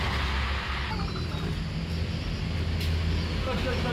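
Steady low rumble of background noise under a faint hiss, with no clear single event.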